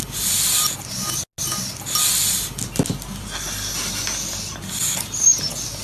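Chains of a hanging basket swing creaking and clicking as it sways, with two louder clicks about three seconds apart, over a steady low hum.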